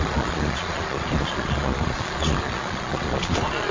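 Two dogs, a border collie and a pit bull puppy, play-fighting, with low rumbling growls and scuffling mouthing noises; a few light clicks come near the end.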